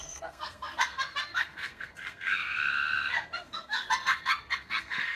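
A person laughing in quick, high-pitched bursts, with a longer squeal of laughter a little before the middle.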